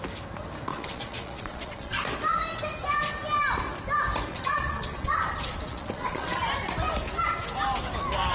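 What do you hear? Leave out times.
Tennis balls struck by rackets during a doubles rally at the net: sharp pops.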